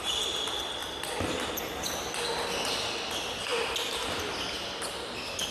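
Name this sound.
table tennis ball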